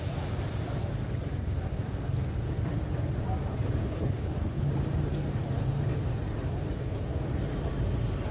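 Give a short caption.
Oyster-omelette starch batter frying in hot oil on a wide black pan.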